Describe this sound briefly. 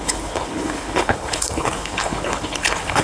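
A person eating fried fish and rice by hand: chewing, and fingers picking bones out of the fish, in scattered sharp clicks.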